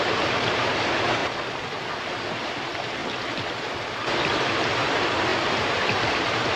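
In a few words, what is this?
running water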